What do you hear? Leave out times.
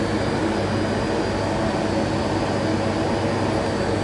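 Stainless-steel coating pan running: a steady mechanical hum with rushing air from its drum motor and blower.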